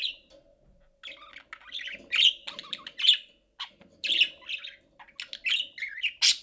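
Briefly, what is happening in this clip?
Budgerigar chattering in an irregular run of warbles and chirps.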